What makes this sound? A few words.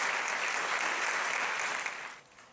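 applause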